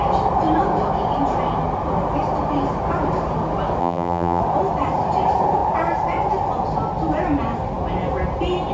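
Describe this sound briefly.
Jakarta MRT train running along the elevated track, heard from inside the carriage as a steady rumble of wheels and running gear.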